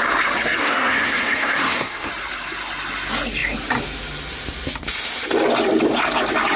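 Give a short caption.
CNC plasma cutter cutting sheet metal: a loud, steady hiss from the plasma arc.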